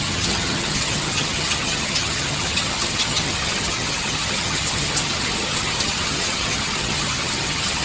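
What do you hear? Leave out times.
Thunderstorm: heavy rain pouring steadily.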